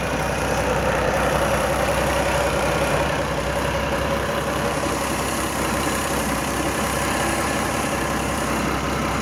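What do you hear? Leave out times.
Toyota 2JZ-GTE 3.0-litre turbocharged straight-six idling steadily, heard at close range from the open engine bay.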